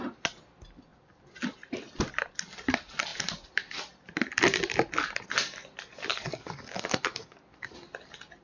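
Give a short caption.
Plastic pudding cups being handled and their film lids peeled off and crinkled.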